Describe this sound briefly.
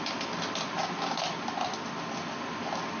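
Steel knife blade clicking and scraping against the ribbed shells of red clams (akagai) as they are pried open, in irregular sharp clicks that come in clusters, over the steady hiss of a running tap.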